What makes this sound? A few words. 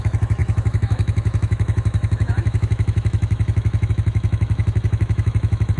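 engine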